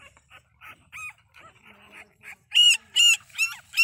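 Nursing pit bull puppies squealing: faint squeaks at first, then, from a little under three seconds in, four loud, high-pitched squeals in quick succession, each bending in pitch.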